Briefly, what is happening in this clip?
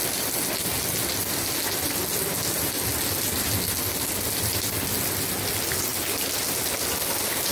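Heavy rain falling onto a flooded concrete floor: a steady hiss of drops splashing into standing water.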